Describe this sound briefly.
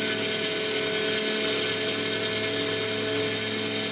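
CNC mill with a rotary fourth axis spinning a Stone Hopea burl wood ring blank against a cutting tool on a clearance pass: a steady machine whine with the hiss of wood being cut.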